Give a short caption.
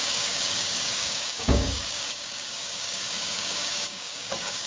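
Chicken pieces sizzling in a hot nonstick wok, stirred with a spatula, with a steady frying hiss. No oil has been added, so the chicken is frying in the fat rendering out of its own skin. One sharp knock comes late on.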